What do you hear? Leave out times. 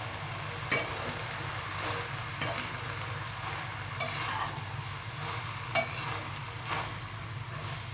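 Noodles and vegetables in sauce sizzling in a hot pan while being stirred.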